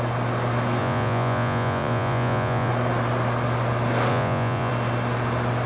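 A steady low drone with a hiss over it, which cuts off suddenly about five and a half seconds in.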